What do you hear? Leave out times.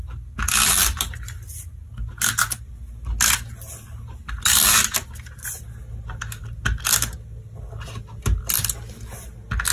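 Handheld tape runner laying adhesive along the backs of paper strips.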